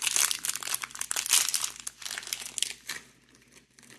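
Crinkly packaging being handled and unwrapped by hand: many quick crackles that die down after about three seconds.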